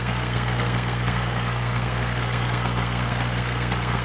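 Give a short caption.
Heavy engine-driven road-construction machinery running steadily.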